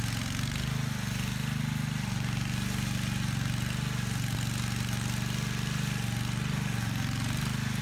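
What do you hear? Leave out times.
Walk-behind hand tractor's small engine running steadily as it is driven slowly across a field, its note wavering slightly.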